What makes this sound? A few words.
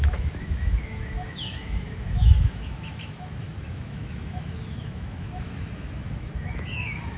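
bird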